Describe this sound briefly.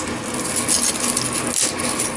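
Dried ginger slices snapped and crumbled between the fingers.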